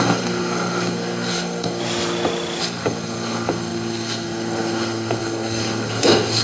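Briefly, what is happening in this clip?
Sharp knocks and slaps from the rear window glass being worked into its rubber weatherstrip.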